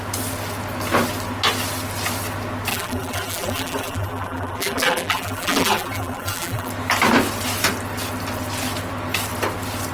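Pork, onion and noodles sizzling in a frying pan as they are tossed and stirred with wooden chopsticks, with irregular knocks and scrapes of the chopsticks against the pan, the loudest cluster near the middle. A steady low hum runs underneath.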